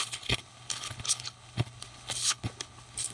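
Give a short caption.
Hands handling a USB charging cable, paper manuals and cardboard packaging: irregular short rustles, scrapes and clicks. A low steady hum runs underneath.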